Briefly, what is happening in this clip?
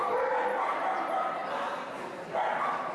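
A dog barking and yipping repeatedly, echoing in a large indoor arena.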